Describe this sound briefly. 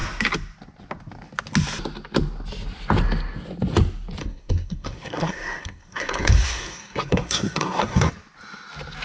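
Irregular clicks, taps and knocks of a flat-blade screwdriver working behind an Audi steering wheel against the airbag's retaining spring and plastic trim, prying to release the airbag.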